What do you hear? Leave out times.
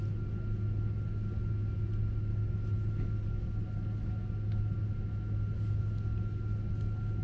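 Steady low rumble in the cabin of a Boeing 777-200 airliner taxiing to the gate after landing, with a thin steady whine above it.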